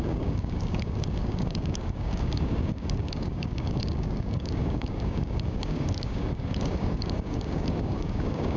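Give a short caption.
Steady wind rumble buffeting a GoPro's microphone while riding, with a dense patter of raindrops ticking on the camera housing.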